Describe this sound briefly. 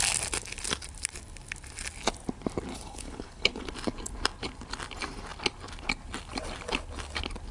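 Close-miked eating: biting into and crunchily chewing pizza and other food.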